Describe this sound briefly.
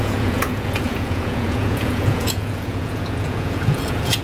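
Wet squishing and a few sharp clicks as a raw stingray's slippery flesh is gripped and pulled apart by hand on a steel counter, over a steady low hum.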